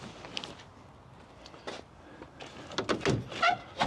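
Pickup truck tonneau cover pulled along its rails over the bed: a couple of light clicks, then a louder sliding rattle near the end.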